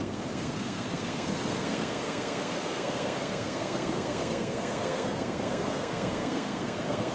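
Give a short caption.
Heavy sea surf breaking and washing up a sandy beach in a continuous rush of water, with wind buffeting the microphone.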